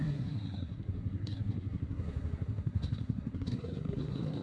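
Motorcycle engines idling close by, a steady low putter, with the engine speed rising slightly near the end.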